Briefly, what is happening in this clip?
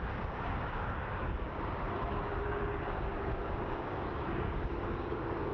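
Boeing RC-135W Rivet Joint's four CFM F108 turbofan engines running at taxi power as the jet taxis: a steady jet noise with a deep rumble underneath.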